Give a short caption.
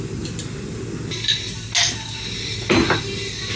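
A ceramic bowl and tableware clinking and knocking as they are handled and set down on a wooden desk.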